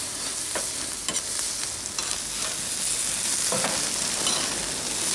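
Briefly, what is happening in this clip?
A caul-fat-wrapped stuffed steak sizzling on a hot grill grate over an open wood fire, a steady hiss with scattered sharp crackles of spitting fat.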